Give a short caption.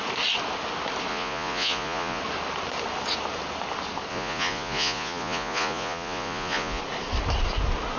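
Utensil stirring tagliatelle in a steel billy can of boiling water on a wood-burning Firebox stove: a steady hiss with scattered sharp clicks and a few soft scrapes.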